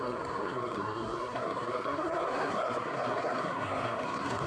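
Sur-Ron X electric dirt bike's motor and drivetrain whining as it rides over grass, the whine climbing in pitch about halfway through and dropping again as the speed changes, over a steady hiss of tyres and wind.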